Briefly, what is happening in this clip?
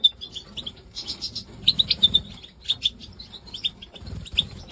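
Major goldfinches twittering and singing.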